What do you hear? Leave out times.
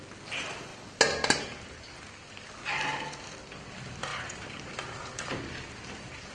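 Kitchen work with steel pots and wire-mesh strainers: a steady hiss with metal clinks and clatters a few times.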